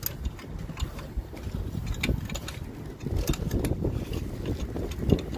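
Scattered small clicks and taps of hands handling a fire-alarm tamper switch and its metal mounting hardware, over a low, uneven rumble.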